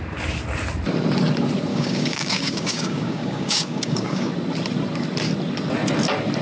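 Plastic masking film rustling and crinkling as hands handle it over car bodywork, with a few sharp crackles along the way.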